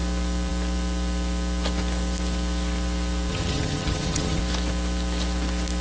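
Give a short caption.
Low, steady electrical mains hum, with a few faint scattered clicks.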